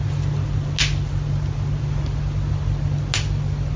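Two short, sharp clicks a little over two seconds apart, the first the louder, over a faint steady low hum.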